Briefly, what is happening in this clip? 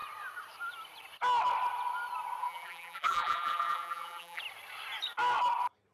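Hamadryas baboon calls from a wildlife recording, coming in four loud bouts that each start suddenly, with short chirps running through them.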